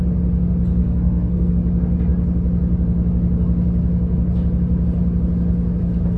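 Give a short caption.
Interior of a moving city bus: engine and road rumble.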